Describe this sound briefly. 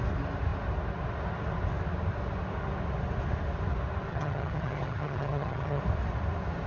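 Cab interior of a 2008 Mercedes-Benz Axor truck driving at steady speed through a road tunnel.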